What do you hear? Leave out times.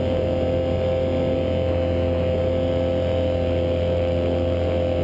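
A paramotor's two-stroke Yamaha RD 135 engine and propeller running at a steady cruising throttle in flight, a constant drone with an unchanging pitch.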